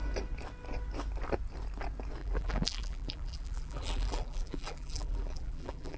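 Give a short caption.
Close-miked chewing, biting and lip smacks of someone eating sticky braised pork belly cubes: a steady stream of short, wet clicks over a low steady hum.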